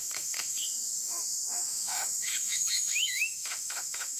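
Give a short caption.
Javan myna singing: fast runs of harsh clicks and chatter broken by short whistles that bend up and down, over a steady high-pitched buzz.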